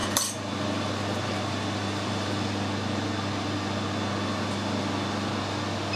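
Steady mechanical hum of a running machine motor, with one short sharp click about half a second in.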